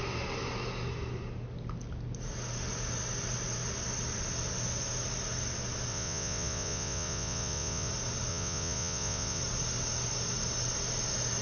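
A woman's faint deep breath in, then one long, steady held 'sss' hiss of about ten seconds starting about two and a half seconds in, fading near the end. It is a singer's breath-support exercise: a slow, controlled exhalation with the rib cage held open.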